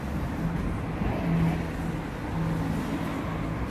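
Steady low rumble of city street traffic, with a faint low hum that comes and goes several times.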